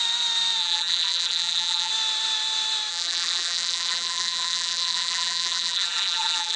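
Die grinder spinning a fine green Scotch-Brite pad, running with a steady high whine as it lightly buffs leftover gasket material off the face of a Walbro HDA carburetor body. The pitch sags slightly a few times as the pad is pressed on the metal.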